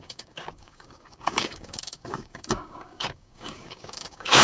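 Socket ratchet on a 14 mm seat-rail bolt clicking irregularly as it is fitted and worked. About four and a half seconds in, a power tool starts running loudly and steadily.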